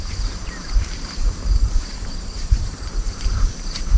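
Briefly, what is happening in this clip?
A faint, steady, high-pitched chorus of insects chirring in grassland, with irregular low rumbling underneath.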